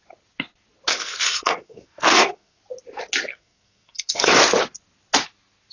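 Clear plastic sleeves holding old magazine covers crinkling as they are handled, in a few short bursts with small clicks between, the loudest about two and four and a half seconds in.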